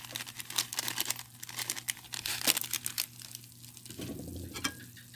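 A foil-plastic Magic Sarap seasoning sachet crinkling in the hand as it is opened and handled: a quick string of short rustles and crackles.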